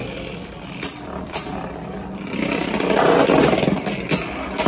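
Two Beyblade spinning tops whirring in a plastic stadium, grinding against each other in a loud stretch near the middle, with four sharp clacks as they collide.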